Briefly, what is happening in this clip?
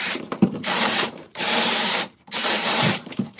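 Cordless drill with a masonry bit boring into compressed earth block, breaking out a pocket for an electrical outlet box.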